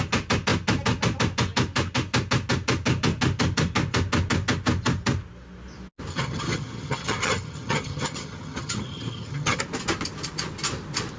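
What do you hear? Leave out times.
Repeated sharp clicks and taps.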